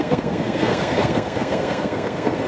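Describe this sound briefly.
Diesel-hauled passenger train running along the line, heard from an open coach window: a steady rush of wheels on the track and wind.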